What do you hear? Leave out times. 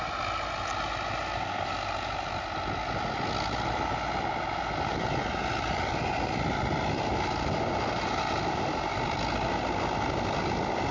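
Fiat tractor diesel engines running under load while pulling disc harrows, the nearer one growing steadily louder as it comes closer.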